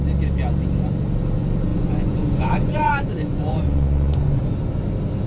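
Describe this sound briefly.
Semi truck's diesel engine droning steadily, heard from inside the cab while driving.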